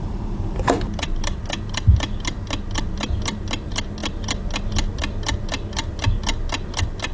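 Mechanical analog chess clock ticking faintly and steadily, about four ticks a second, with one sharper click just over half a second in.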